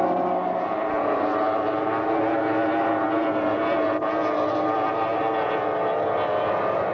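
Racing powerboat engines running flat out at speed, a steady loud drone of several tones over the rush of water; the pitch shifts slightly about a second in.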